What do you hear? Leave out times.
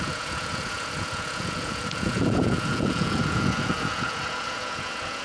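Ford BA Falcon's 4.0-litre inline-six petrol engine idling steadily, heard close from the open engine bay, with a steady high whine over the running.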